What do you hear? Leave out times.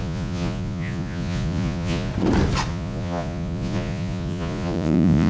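Two grapplers in gis moving on foam mats.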